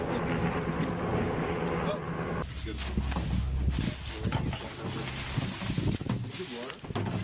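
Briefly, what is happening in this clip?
Steady running of an engine under indistinct voices of people working.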